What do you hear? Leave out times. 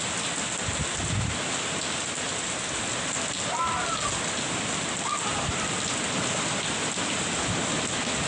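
Heavy rain falling steadily in a wind-driven storm.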